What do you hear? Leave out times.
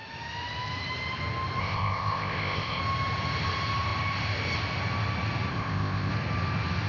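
Airbus A321XLR's twin turbofan jet engines running: a loud steady rush with a high whine.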